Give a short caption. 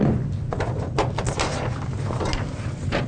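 Kitchen utensils and glass bowls handled on a countertop.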